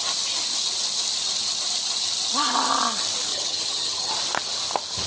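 Garden hose spray nozzle hissing steadily as a dog snaps at the jet, with one rising-and-falling whine from the dog about three seconds in. Two sharp clicks follow near the end.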